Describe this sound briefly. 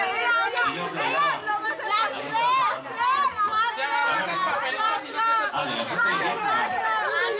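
Several people talking over one another around a party table: steady crowd chatter with no single voice standing out.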